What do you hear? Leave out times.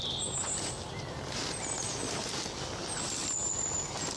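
Small birds chirping and singing in woodland.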